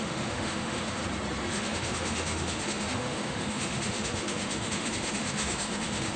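Marker pen scribbling on cardboard, rapid back-and-forth strokes colouring in a circle, the strokes becoming plainer from about one and a half seconds in.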